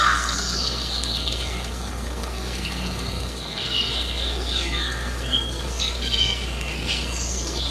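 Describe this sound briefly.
Wild backyard songbirds chirping and twittering on and off throughout.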